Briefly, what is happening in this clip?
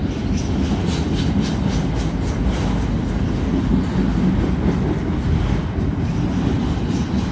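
Empty autorack cars of a slow freight train rolling past on steel rails: a steady rumble of wheels on track.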